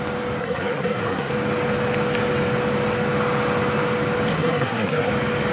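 Steady mechanical hum: one constant mid-pitched tone over a low drone and a hiss, with no change in level.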